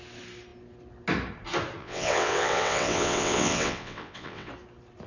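A power driver runs for about two seconds, tightening a bolt down into a plus nut (rivet nut) in the van floor. Two short knocks come just before it.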